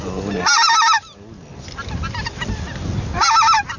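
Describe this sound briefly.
Goose calls.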